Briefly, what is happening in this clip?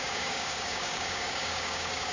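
1996 GMC truck engine idling steadily. It runs smoothly, but its intake manifold gaskets have failed and antifreeze is running out the back of the motor.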